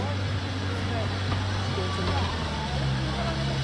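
Slow-moving vintage train, a wooden coach pushed by a small steam tank locomotive, rolling along the track: a steady low rumble and hum that shifts in pitch about halfway through.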